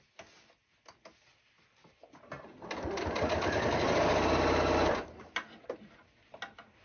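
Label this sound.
sewing machine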